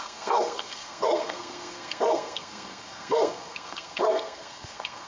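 A dog barking, five single barks spaced about a second apart.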